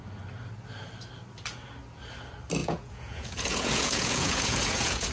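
Plastic wrap around a foam mattress rustling and crinkling for about two seconds as it is handled, after a single sharp click just before the middle.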